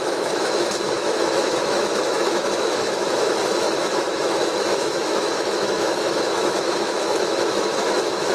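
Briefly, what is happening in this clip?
Built-in conical burr grinder of a Capresso CoffeeTEAM GS coffee maker grinding whole coffee beans on its coarse setting: a steady mechanical grinding noise with a thin high whine running through it.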